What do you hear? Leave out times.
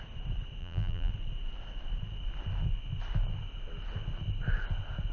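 A steady, high-pitched chorus of night insects chirring, under a louder, uneven low rumble on the microphone from the camera being carried.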